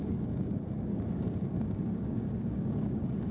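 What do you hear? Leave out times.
Steady cabin rumble inside an Airbus A330-300 jetliner on the ground: engine and rolling noise heard through the fuselage, with no spool-up.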